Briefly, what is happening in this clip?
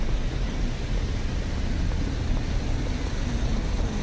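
Steady low rumble of city street traffic on a busy avenue.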